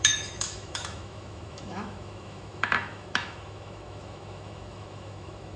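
Sharp clinks of a utensil against a stainless steel pot of boiling water as green tea leaves are added and stirred: three quick clinks in the first second and two more around three seconds in, over a steady low hum.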